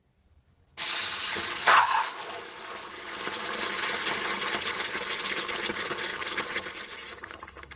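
Hot copper ingot quenched in a stainless steel bowl of water: a sudden loud hiss as it goes in about half a second in, a brief louder burst a second later, then steady boiling sizzle that fades near the end.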